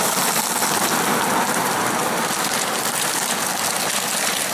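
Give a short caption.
Cars passing on a rain-wet street.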